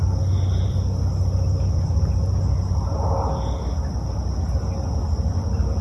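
Canada goose bathing in a shallow creek pool, with a soft splash of water about three seconds in. A steady low rumble runs underneath, and faint high chirps come every few seconds.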